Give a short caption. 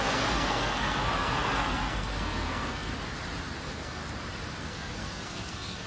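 A car driving past on the road beside the promenade.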